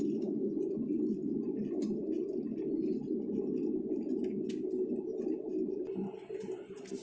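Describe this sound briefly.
Turboprop airliner's engines and propellers heard from inside the cabin beside the propeller during the landing roll.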